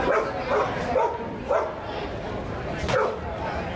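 A small dog yapping, about five short sharp barks in quick succession and one more about three seconds in, over background crowd chatter.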